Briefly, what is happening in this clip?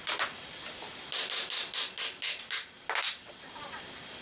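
Scattered sharp knocks of wooden pieces on a wooden workbench.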